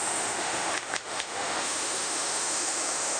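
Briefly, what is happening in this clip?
Aerosol spray paint can hissing in long steady passes, with runs of short stop-start bursts in between, as a light fog coat of paint goes on.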